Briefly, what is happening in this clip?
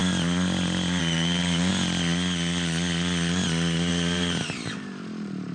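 CY80 mini power tiller's 78.5 cc engine running at high revs as its six rotary tilling blades churn the soil, the pitch wavering slightly.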